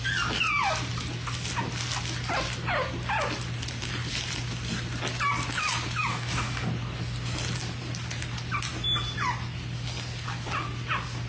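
A four-week-old puppy whimpering in short, high squeaks that slide downward, repeated every second or so, over a steady low hum. The puppy is fretting while she looks for a place to relieve herself.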